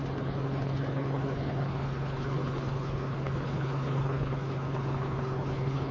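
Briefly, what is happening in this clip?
Robinson R44 II helicopter's six-cylinder Lycoming engine and rotors, heard from inside the cabin as it takes off and climbs. A steady, loud drone with a strong low hum.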